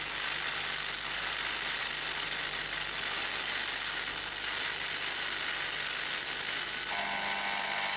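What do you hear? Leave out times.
Electric hand drill running.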